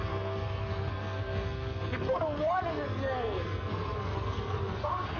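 A steady low rumble, with a person's voice calling out briefly about two seconds in.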